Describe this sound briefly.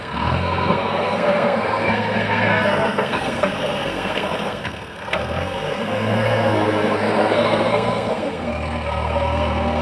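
Diesel engine of a JCB 3DX backhoe loader running as it digs and lifts with its loader bucket.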